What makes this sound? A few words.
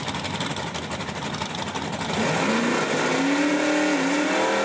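car engine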